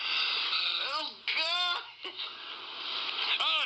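A man crying out in distress after a neti pot nasal rinse: a harsh breathy noise for about the first second, then high, wavering wailing cries, and another cry near the end.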